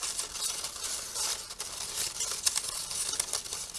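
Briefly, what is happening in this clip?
Construction paper strips rustling and sliding against each other as they are threaded through a woven paper basket, with small irregular crackles throughout.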